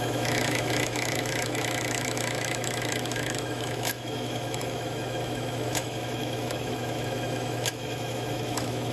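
Drill press running steadily while power tapping a hole in steel plate, a constant motor hum with a few sharp clicks every couple of seconds.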